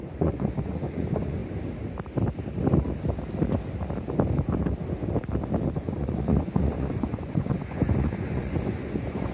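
Surf washing and breaking on a sand and pebble shore, with wind buffeting the microphone in irregular gusts that crackle and rumble over it.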